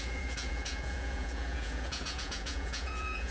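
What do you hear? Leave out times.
Inverter resistance spot welder at work on a car body panel.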